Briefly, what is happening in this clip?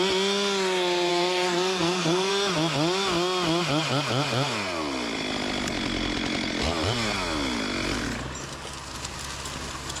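Stihl MS 462 chainsaw making a test cut in wood at full throttle, its pitch wavering under load.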